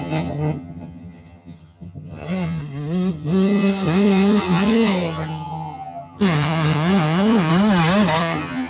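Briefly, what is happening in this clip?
2003 Suzuki RM125 single-cylinder two-stroke dirt bike engine revving hard while being ridden. The pitch repeatedly climbs and drops with the throttle and gear changes, and the sound breaks off abruptly several times between short takes.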